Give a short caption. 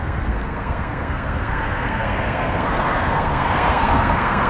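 Urban street traffic noise, with a car passing close by.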